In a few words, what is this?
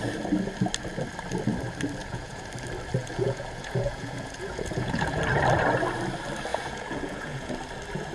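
scuba bubbles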